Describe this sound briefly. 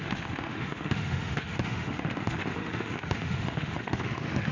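Aerial fireworks display: a dense, unbroken barrage of crackling pops and sharp bangs from many shells bursting together.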